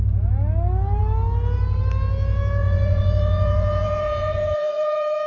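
Outdoor tornado warning siren winding up: its wail starts suddenly, rises in pitch over about three seconds, then holds a steady tone, signalling a tornado warning. A loud low rumble runs under it and stops just before the end.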